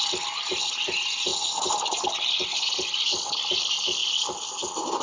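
Espresso machine steam wand hissing steadily with its tip under the surface of the milk in a stainless jug, frothing and heating the milk. Under the hiss is a regular pulsing, about four beats a second.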